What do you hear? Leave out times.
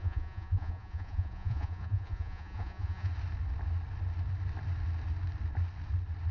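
Steady low rumble of a car driving on a wet road, heard from inside the cabin, with the hiss of the tyres on wet pavement.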